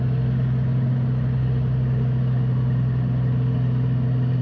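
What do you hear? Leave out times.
Kenworth semi tractor's straight-piped diesel engine pulling a loaded lowboy trailer at low speed, a steady deep drone.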